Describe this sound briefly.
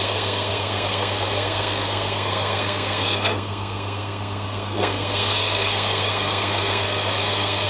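Hot air rework gun blowing a steady hiss over a constant low hum as it melts the solder to mount a replacement memory IC on a set-top box board.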